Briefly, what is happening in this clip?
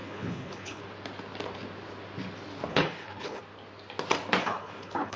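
Metal spoon scraping and clinking against a stainless steel tumbler and a plastic box while scooping and tipping marble powder, a series of light irregular clinks and knocks.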